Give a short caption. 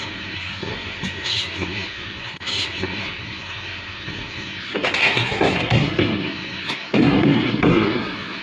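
A plastic tray being handled with a few light knocks and taps.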